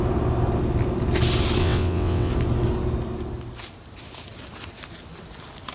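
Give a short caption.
Sheets of paper handled and rustling, with scattered crinkles.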